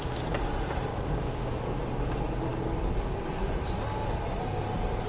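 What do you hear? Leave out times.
Car doors shutting and keys rattling.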